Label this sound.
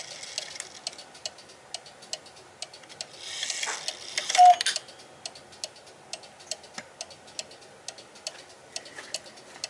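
clock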